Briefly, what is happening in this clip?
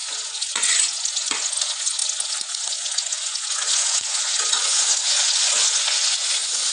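Raw goat meat sizzling as it goes into hot mustard oil in a karahi.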